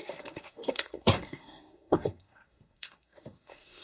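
A person chewing food with several crisp crunches, the loudest just over a second in.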